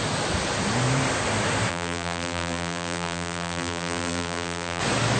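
Steady rushing of water from the artificial waterfalls cascading down the side of a theme-park volcano into the pool.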